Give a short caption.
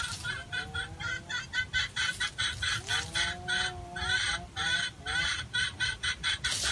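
Chicken clucking softly and repeatedly while foraging, under a fast, even, high-pitched pulsing chirp.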